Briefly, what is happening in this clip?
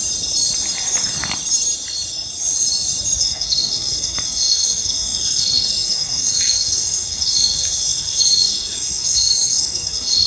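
Chorus of night insects trilling steadily, several high-pitched trills overlapping, one of them pulsing.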